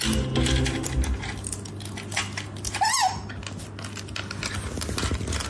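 Plastic sticks clicking and rattling in a cup-shaped treat toy as it is handled and nosed, with one short, high, rising-and-falling squeak from an Asian small-clawed otter about three seconds in.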